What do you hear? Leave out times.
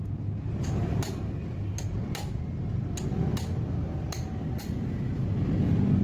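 Irregular metallic clicks and clinks of hand tools on motorcycle engine parts while a new cam chain tensioner is being fitted, over a steady low hum.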